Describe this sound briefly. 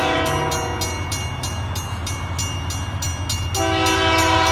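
Diesel freight locomotive's horn sounding three long blasts for the grade crossing.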